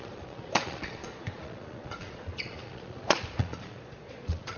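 Badminton rackets striking a shuttlecock in a rally: two loud, sharp hits about two and a half seconds apart, with softer clicks and knocks of footwork on the court between them.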